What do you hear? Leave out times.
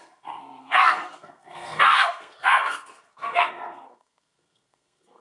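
Georgian shepherd dogs (Nagazi) barking during a play-fight between a puppy and its mother.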